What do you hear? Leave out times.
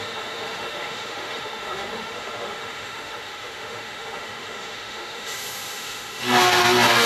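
Metre-gauge freight train of ballast hopper wagons at a station, a steady rail rumble.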